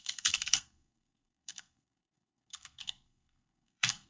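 Computer keyboard typing, faint: a quick run of keystrokes, a few scattered key presses, then a louder keystroke near the end.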